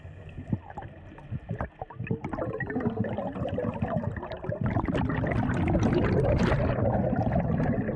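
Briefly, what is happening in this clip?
Water sloshing and gurgling around the camera, rising and falling in loud spells.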